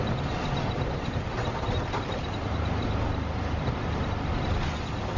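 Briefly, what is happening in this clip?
Cabin noise inside a moving 2012 Gillig low-floor hybrid transit bus, with a Cummins ISL9 diesel and Voith DIWAhybrid drivetrain. It is a steady, loud low rumble mixed with road noise and scattered small rattles.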